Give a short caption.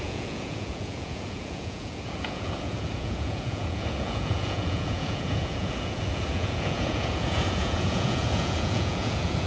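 Ocean surf washing and breaking, with wind noise on the microphone.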